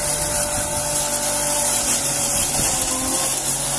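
Electric straw and grain crusher (drobilka) running steadily while dry straw is fed into its hopper and chopped, a constant high hiss of shredding over a steady motor hum.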